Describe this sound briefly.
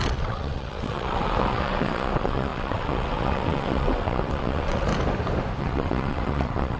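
Yamaha XMAX single-cylinder scooter running at road speed, its engine drone mixed with heavy wind buffeting on the microphone and road noise.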